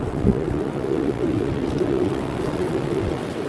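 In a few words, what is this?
pigeon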